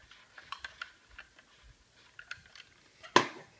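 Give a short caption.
Small plastic clicks and taps from an LED ring light being handled and swivelled on its ball-head mount.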